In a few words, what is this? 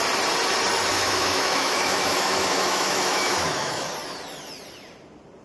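electric drill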